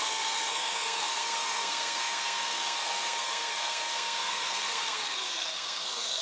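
Handheld 5-inch electric marble cutter running free with no load: its motor has just spun up and runs at full speed with a steady high whine. About four and a half seconds in it is switched off and winds down, the whine falling in pitch until it has nearly stopped near the end.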